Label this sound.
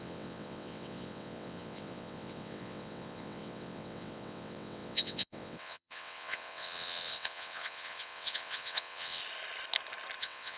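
metalworking hand tool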